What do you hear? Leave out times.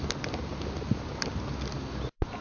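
Split-log wood fire crackling with scattered sharp pops over a low steady rumble.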